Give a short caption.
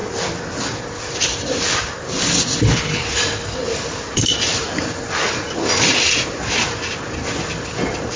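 Light clicks and taps of small tools and component leads being handled on a tabletop while a resistor is soldered to a trimpot held in a binder clip.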